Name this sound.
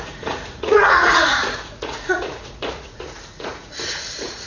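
footsteps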